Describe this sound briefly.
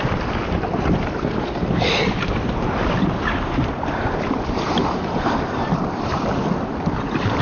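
Sea water washing and lapping against a kayak, with wind blowing across the microphone.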